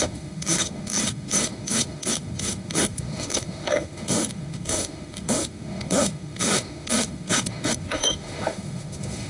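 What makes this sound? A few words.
nail file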